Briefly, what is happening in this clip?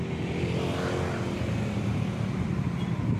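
Road traffic.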